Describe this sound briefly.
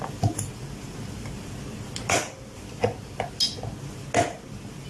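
A series of sharp plastic clicks and knocks, irregularly spaced, as a mini air cooler's battery cover is opened and AA batteries are pressed into their spring contacts.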